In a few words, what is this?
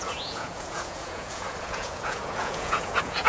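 dog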